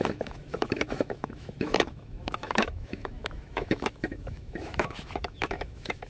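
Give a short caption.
Footsteps on a paved sidewalk mixed with rustling, rubbing and knocking from a hand-held camera being carried while walking: an irregular run of clicks and bumps.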